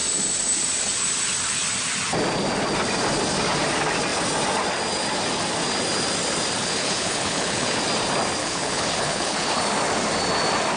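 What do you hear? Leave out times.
Steady hissing throughout, like steam escaping.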